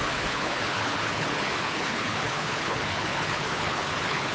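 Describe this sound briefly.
Rushing water of a stream: a loud, steady rush that holds even with no let-up.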